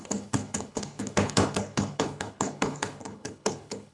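Rapid, fairly regular knocks or taps close to the microphone, about five a second.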